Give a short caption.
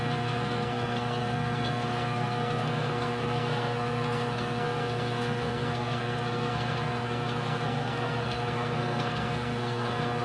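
Metal lathe running steadily with its spindle in reverse, its motor and gearing humming, as a hand-held threading die backs off the freshly cut thread on a tool steel rod.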